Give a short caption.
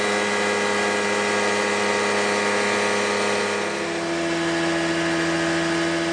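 Rans Coyote ultralight's engine and propeller droning steadily, heard from inside the cabin with rushing air noise.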